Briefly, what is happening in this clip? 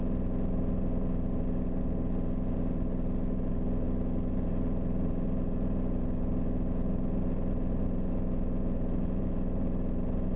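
Piper Warrior III's four-cylinder Lycoming engine and propeller droning steadily in cruise flight, heard from inside the cockpit; the pitch and level stay even throughout.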